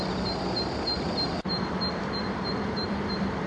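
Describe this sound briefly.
Steady outdoor background noise with a low hum.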